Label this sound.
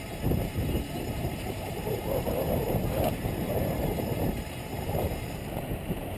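wind noise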